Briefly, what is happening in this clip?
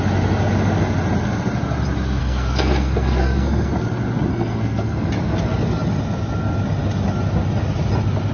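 Komatsu D85EX crawler dozer's diesel engine running loud and steady under load, with its steel tracks clattering and squeaking as it pushes soil and rock.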